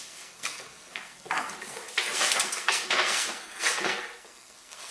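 A heavy engine on a wooden cradle is dragged back across a concrete floor: a few knocks, then a few seconds of scraping and rumbling, and it goes quiet near the end.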